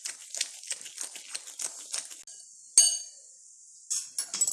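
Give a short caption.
A metal utensil stirring and mashing a thick cake mixture in a glass bowl, scraping and clicking rapidly against the glass.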